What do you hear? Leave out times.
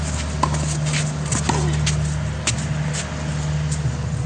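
Tennis rally.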